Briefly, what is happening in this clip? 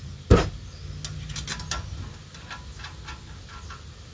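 Metal clicks and knocks as a new front brake caliper is worked onto its bracket over the pads and its bolts started by hand, with two sharper knocks.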